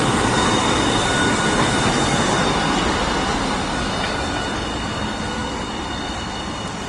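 Hiroshima Electric Railway 1000-series low-floor articulated tram running along street track past road traffic, its rumble mixed with passing cars and growing gradually quieter as it moves off.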